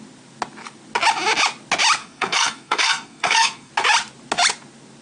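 A green-cheeked conure's beak rubbing and scraping back and forth on a fabric mousepad: a few faint clicks, then from nearly a second in about seven quick rasping strokes, roughly two a second.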